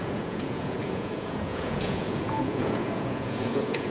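Steady background noise of a sports hall, with a short beep about halfway through and a sharp click near the end.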